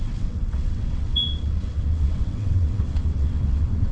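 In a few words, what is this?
ambient noise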